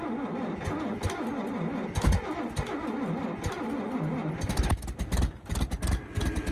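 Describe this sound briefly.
International 656 tractor's gasoline six-cylinder engine being cranked by its starter in deep cold on choke.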